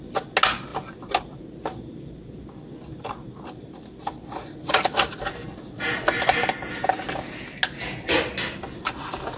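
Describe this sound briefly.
Scattered clicks, taps and light rustles of a plastic toy ambulance being handled, its parts turned and pressed in the hands.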